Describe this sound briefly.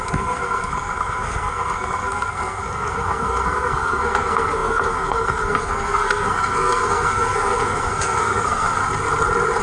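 Gauge 1 model train running on its track.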